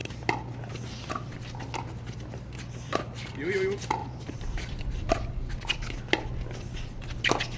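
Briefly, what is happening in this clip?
Pickleball rally: paddles striking the hard plastic ball in a long string of sharp, irregularly spaced pops.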